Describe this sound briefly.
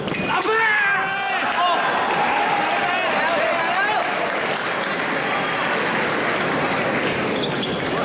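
Fencing footwork in a large hall: shoes squeaking and stamping on the piste.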